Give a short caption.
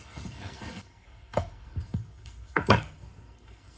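Meat cleaver chopping raw bone-in lamb on a thick wooden cutting board.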